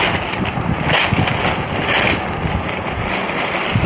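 Clear plastic packet crinkling and rustling as it is torn open and a cotton kurti is pulled out of it, with three sharp crinkles about a second apart.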